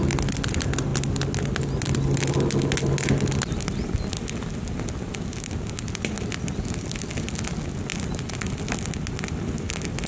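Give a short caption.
Teepee-lay campfire of thin sticks crackling, with many sharp pops.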